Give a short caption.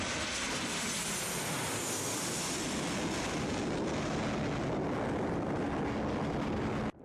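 Jet airliners flying low over the airfield, a loud steady jet-engine roar with a high whine that glides in pitch as each plane passes.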